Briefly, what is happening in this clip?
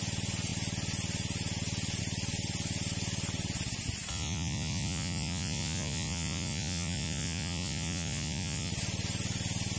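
Steady rushing noise over a low hum: a motor-driven water pump running and water gushing from its outlet while draining the pond.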